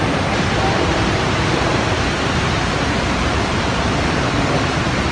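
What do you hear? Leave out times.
Steady roar of the American Falls at Niagara, a huge volume of water pouring over the brink and crashing onto the rocks below.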